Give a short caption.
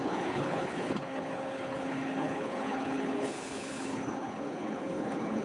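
Machine-shop background noise.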